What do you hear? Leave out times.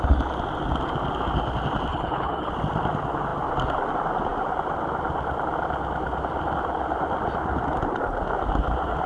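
HO scale model train running along the track, heard up close from a camera riding on the train.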